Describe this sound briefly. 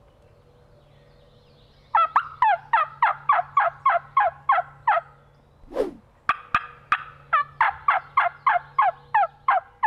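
Wild turkey hen yelping close by: a few single clucks.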